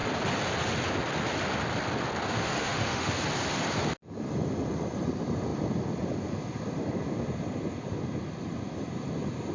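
Strong sea wind rushing over the microphone with waves breaking on the shore, a steady rush that drops out for an instant about three and a half seconds in and then carries on slightly duller.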